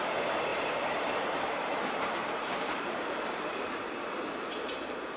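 Rio Grande freight train's last cars and caboose rolling past on steel rails: a steady rumble and rattle of wheels, with a few sharp clacks near the end. It grows slightly fainter as the caboose draws away.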